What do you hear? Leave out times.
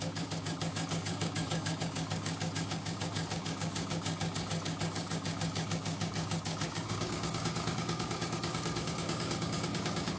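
CNY portable computerized embroidery machine stitching out a test design: a steady, fast, even clatter of needle strokes.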